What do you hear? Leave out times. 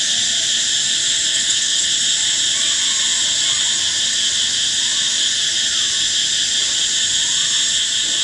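Cicadas singing in a dense, continuous chorus.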